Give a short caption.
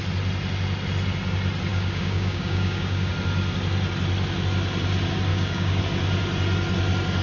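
Large farm machine's diesel engine running steadily.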